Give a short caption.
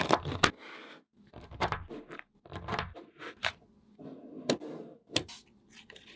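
Small metal magnetic balls clicking and clacking as they snap together and are pulled apart, in quick irregular sharp clicks. In places, slabs of balls shifting against each other give a softer rattling scrape.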